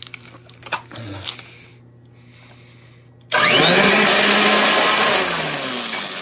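A Royal Commercial upright vacuum's motor is switched on about three and a half seconds in and spins up with a loud whir, like a weed whacker, then winds down steadily with a falling pitch. Starting it pulls the slipped brush-roll belt back onto its pulley. Before it, only a couple of small clicks.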